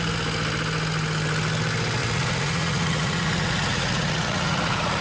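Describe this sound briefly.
An old farm loader's engine running at idle, growing gradually louder.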